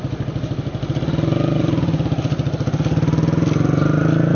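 Sport motorcycle engine running with a fast, even pulse, getting louder about a second in.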